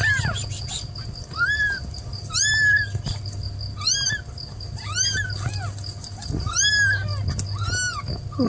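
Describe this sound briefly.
Newborn kittens mewing.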